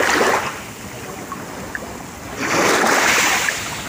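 Small waves lapping onto a sandy beach: two soft washes of water, one right at the start and another about three seconds in.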